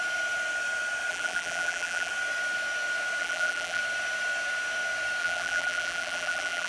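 Handheld craft heat tool running steadily, blowing hot air to dry freshly applied ink: a rush of air with a steady high whine.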